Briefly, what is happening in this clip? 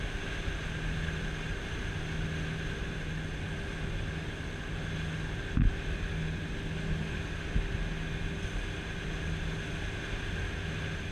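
Sailboat under way: a steady rush of water along the hull and wake, with wind on the microphone.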